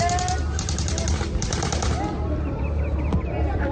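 Airsoft rifles firing in three rapid full-auto bursts of sharp clicking shots in the first two seconds, followed by a lull with faint voices.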